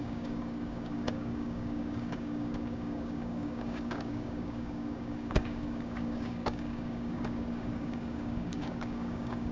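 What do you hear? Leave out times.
Steady low mechanical hum, like a ventilation fan, with a few sharp clicks and knocks scattered through as a hot hard-candy mass is thrown over a steel candy hook and pulled by hand.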